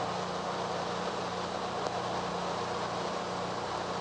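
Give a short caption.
Steady hiss with a faint low hum underneath: the background noise of an old archival film recording, with no distinct events.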